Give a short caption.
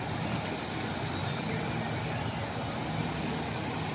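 Floodwater rushing steadily across a road and churning over a low edge, a constant rush of water.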